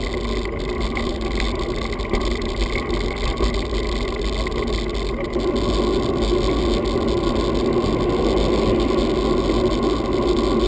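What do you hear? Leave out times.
Mountain bike riding, heard from a camera on the bike: steady tyre noise and rattling of the bike.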